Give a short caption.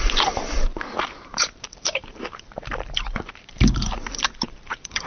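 Close-miked mouth sounds of a person eating by hand: irregular chewing and biting with small crunches and wet clicks.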